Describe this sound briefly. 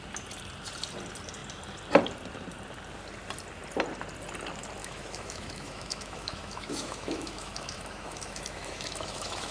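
Corn kebabs deep-frying in hot oil in a kadai: steady sizzling and crackling. A few sharp knocks stand out.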